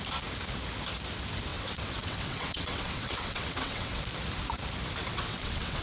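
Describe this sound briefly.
Rain falling on wet stone paving and into shallow puddles: a steady patter with many scattered, sharp individual drop splashes.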